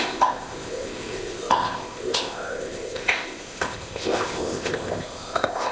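Chicken and ground masala paste sizzling in an aluminium pressure cooker while a spoon stirs them, with scrapes and sharp knocks of the spoon and bowl against the pot.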